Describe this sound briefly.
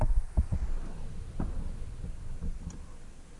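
Handling knocks on a vintage Tonka forklift's metal axle and plastic wheel while the wheel is fitted.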